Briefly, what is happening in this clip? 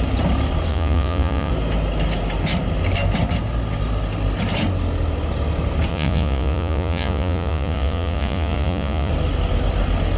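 Diesel engine of a farm tractor running steadily under load as it hauls a trailer heaped with soil up a dirt track, with a few sharp clatters scattered through.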